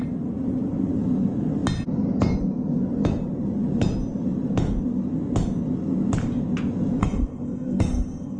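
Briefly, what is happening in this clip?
Hand hammer drawing out a glowing steel knife blade on an anvil.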